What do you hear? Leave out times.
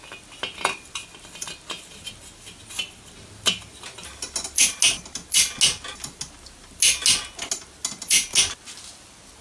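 Click-type torque wrench on the cylinder head nuts of a Vespa 150 VBB engine, snapping over at its 13 Nm setting: about eight sharp metallic clicks in four close pairs, after softer clinks of metal parts being handled.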